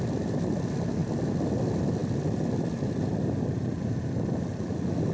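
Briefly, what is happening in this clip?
Motorcycle engine running as the bike is ridden slowly along a road.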